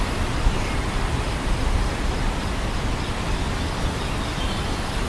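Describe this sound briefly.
Wind over an open grain field: a steady hiss with an uneven low rumble of gusts buffeting the microphone.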